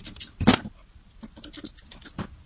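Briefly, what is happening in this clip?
Ratchet wrench clicking in short rapid bursts, with metal tools and parts knocking and clanking sharply against each other and the workbench as the turbocharger is unbolted.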